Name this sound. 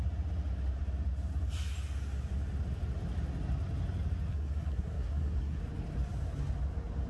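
freight train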